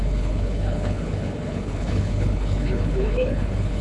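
Steady low electrical hum in a shop, with faint indistinct voices in the background.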